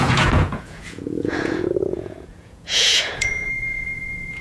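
A phone notification chime: a single clear ding about three and a half seconds in that rings on as it fades. It comes after handling noise, a bump and a quick breath.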